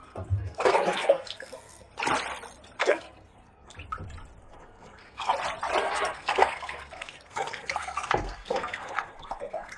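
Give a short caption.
Water splashing and sloshing in irregular bursts as a hooked mullet is landed in a net at the water's edge.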